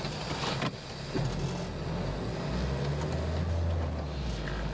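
Car driving, heard from inside the cabin: a low engine and road rumble that grows louder about two and a half seconds in, with a couple of light clicks before that.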